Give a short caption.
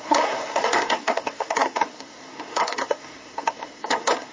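Hand screwdriver driving a screw into the plastic case of an APC Back-UPS BN450M.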